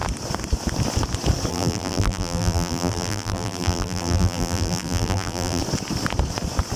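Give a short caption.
Dishwasher wash cycle heard from inside the tub: water jets from the spray arms pelting the racks and the camera in a steady churning rush, with many small taps of spray and drops.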